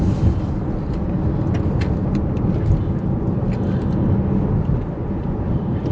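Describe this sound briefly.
Car driving on a city street, heard from inside the cabin: a steady low rumble of engine and tyre noise, with a few faint ticks.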